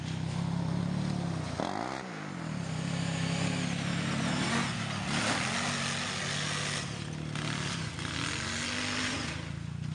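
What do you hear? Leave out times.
ATV engines running and revving, their pitch rising and falling.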